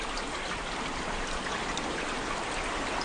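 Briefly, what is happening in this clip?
Babbling brook.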